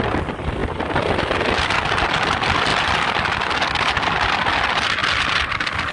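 Wind buffeting the microphone while filming from a moving vehicle: a loud, even rush of noise. A short steady beep sounds at the very start and again near the end.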